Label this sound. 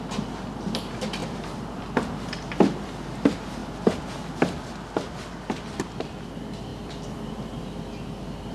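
knocks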